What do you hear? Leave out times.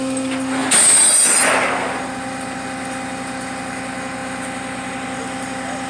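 Rollback tow truck's engine running with a steady hum while it is rigged to winch a non-starting SUV onto its deck.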